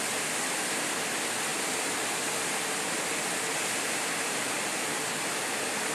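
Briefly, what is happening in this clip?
Steady rush of a small waterfall pouring into a pool.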